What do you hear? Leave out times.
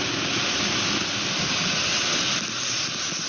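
N-gauge model train running on TOMIX canted track.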